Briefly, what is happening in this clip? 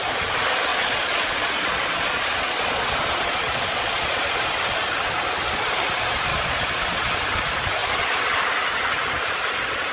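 Chainsaw cutting into a cedar log, running steadily with a high whine over a loud hiss of cutting.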